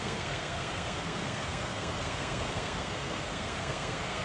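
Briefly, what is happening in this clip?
River Aire flowing fast over a ford: a steady, even rush of water.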